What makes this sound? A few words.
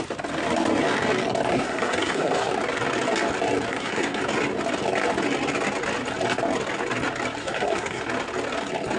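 spinning top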